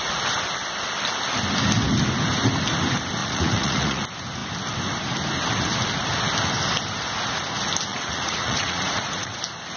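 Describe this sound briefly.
Heavy rain falling steadily.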